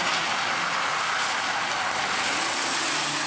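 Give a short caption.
Rally car driving past at speed on a wet tarmac stage, its engine note running under a steady hiss of tyres on the wet road.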